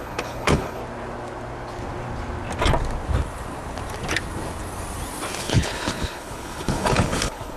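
A few knocks and thuds of a car being handled, the doors or hatch opened and shut, over a low steady hum. The loudest pair of thuds comes about two and a half seconds in.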